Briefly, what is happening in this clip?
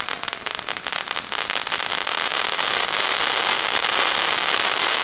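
A row of ground spark fountains burning, a dense steady hiss full of fine crackling.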